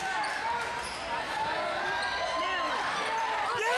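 A basketball being dribbled on a hardwood gym floor during live play, with scattered shouts from the crowd and players and short squeaking glides over a steady crowd din.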